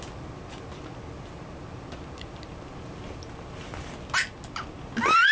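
Toddler's high-pitched excited squeal near the end, rising in pitch, after a shorter yelp about four seconds in; before that only faint clicks.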